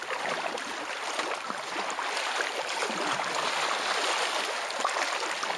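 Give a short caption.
Choppy lake water splashing and sloshing against a kayak's hull as it is paddled, with irregular splashes from the paddle blade.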